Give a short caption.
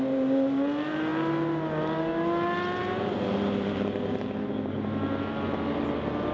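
Historic sports-racing car engines at full throttle.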